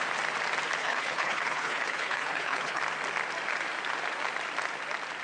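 Audience applauding: dense, steady clapping that eases slightly near the end, following an award announcement of the director's name and film.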